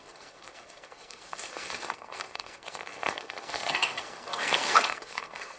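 Fabric rustling and swishing as it is pulled out of a carry bag, in a run of swishes that grows louder in the second half.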